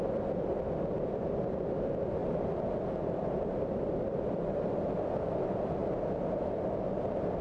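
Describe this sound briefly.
Tornado winds blowing past, a loud steady noise with no breaks.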